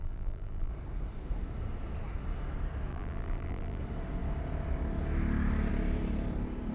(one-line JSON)
{"title": "Fuji Rd., Hualien City - on the Road", "date": "2014-02-24 10:02:00", "description": "walking on the road, Traffic Sound\nBinaural recordings\nZoom H4n+ Soundman OKM II + Rode NT4", "latitude": "24.00", "longitude": "121.60", "timezone": "Asia/Taipei"}